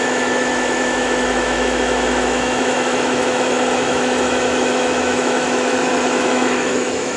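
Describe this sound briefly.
Steady whirring and humming of a powered-up 2007 Hurco VM II CNC vertical machining center, its cooling fans and motors running.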